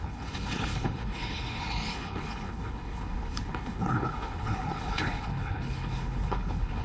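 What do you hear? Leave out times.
Road traffic passing outside, heard from inside a parked van as a steady low rumble. A few short clicks and smacks come from a man chewing a large mouthful of burger.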